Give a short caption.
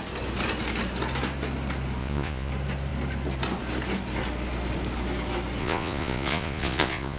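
Diesel engine of a CAT 304E CR mini excavator running steadily under hydraulic load, while its bucket breaks down a concrete block wall. Repeated sharp cracks and clattering knocks come from masonry and concrete slabs breaking and falling onto rubble.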